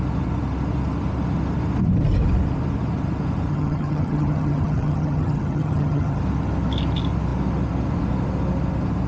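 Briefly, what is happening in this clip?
A car driving steadily along a road: tyre, engine and wind noise picked up by a camera mounted on the outside of the car.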